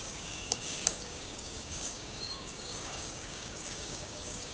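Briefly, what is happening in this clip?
Outdoor trail-camera ambience: a steady hiss with faint, scattered bird calls.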